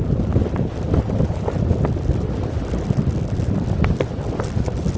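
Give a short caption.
Wind rushing over the microphone and tyre rumble on asphalt from a recumbent bicycle riding at speed, with a few light ticks from road bumps.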